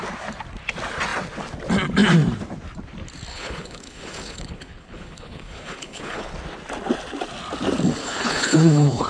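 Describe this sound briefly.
Wind buffeting the microphone and water slapping against an inflatable boat, with a man's wordless vocal sounds at intervals while he strains at a bent spinning rod against a hooked tuna.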